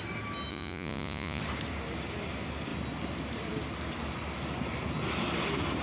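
Cargo truck's reversing alarm beeping in an even pulse, cutting off about a second in, over the steady low rumble of the truck's engine running. A short hiss comes about five seconds in.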